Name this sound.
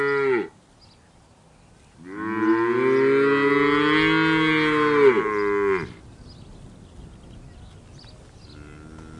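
animals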